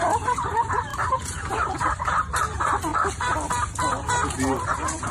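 Chickens clucking, many short calls overlapping from several birds in the flock.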